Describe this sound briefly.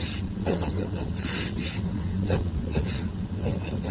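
Graphite pencil scratching on paper in quick sketching strokes.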